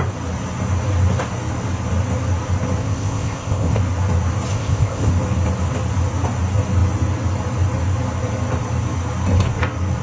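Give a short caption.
Napa cabbage sizzling in a frying pan over a gas burner, under a steady hum.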